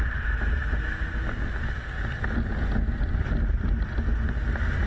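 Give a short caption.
Wind buffeting the microphone of a camera mounted on the outside of a moving BMW 3 Series, with the car's engine faintly beneath it, rising and falling in pitch.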